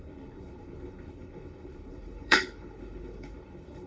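A single sharp knock about two and a half seconds in: a metal spoon struck against the wooden mortar as food is spooned into it. Under it there is a faint, steady low hum.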